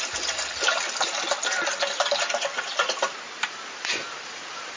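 Water poured from a plastic bottle into an ALOCS camping kettle, splashing and gurgling for nearly four seconds. Then the portable gas stove is lit: a few sharp clicks from the igniter knob and a steady hiss from the burner.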